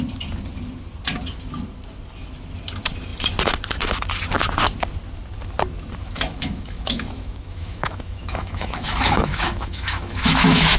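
Alexandrine parakeet's beak crunching pieces of green capsicum and tapping on the wire cage floor: scattered sharp clicks and crunches, with a louder rustling burst near the end.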